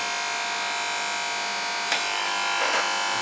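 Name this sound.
hair clipper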